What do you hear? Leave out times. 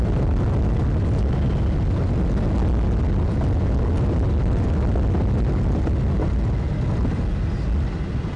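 Loud, steady low rumble of a moving vehicle.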